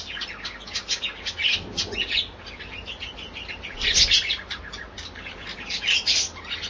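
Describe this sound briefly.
A flock of budgerigars chattering, with many short chirps overlapping without pause.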